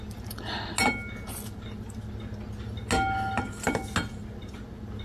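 A wooden slotted spatula knocking against a white dish as beans are shaken off it: one ringing clink about a second in, then four more in quick succession a couple of seconds later.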